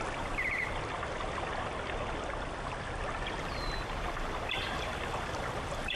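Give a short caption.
Steady rushing of a running stream.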